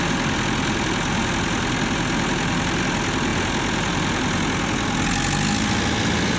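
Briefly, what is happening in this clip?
Massey Ferguson 65 tractor engine running steadily, its pitch drifting up and down a little.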